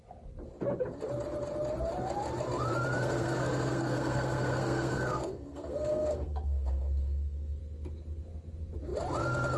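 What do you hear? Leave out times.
Brother sewing machine stitching a quarter-inch seam through pinned quilting fabric.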